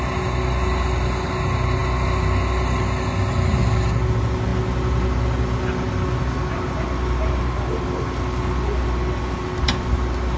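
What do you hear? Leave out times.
Mobile crane's engine running steadily with a constant low hum while the crane holds and swings a suspended load.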